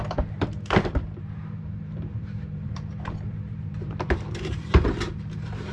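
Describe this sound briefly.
Plastic vacuum cleaner housing being taken apart by hand: a screwdriver working on screws and plastic parts clicking, knocking and rattling as the cover is pried loose and set down on a wooden workbench. Irregular sharp clicks and knocks, several louder than the rest, over a steady low hum.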